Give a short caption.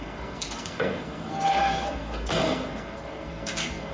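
Manual 60x40 heat press being clamped shut by its lever handle: a run of metallic clicks and clanks from the press mechanism.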